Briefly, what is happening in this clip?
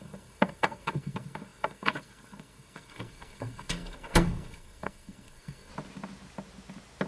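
Plastic toy pet figures tapped and set down on a wooden tabletop: runs of light, quick knocks like little footsteps.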